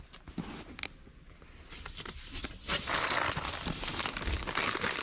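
Plastic packaging crinkling and rustling as goods are handled and pulled from a box, with denser rustling about two and a half seconds in and again near the end.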